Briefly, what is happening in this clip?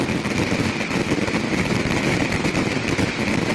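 Fireworks display.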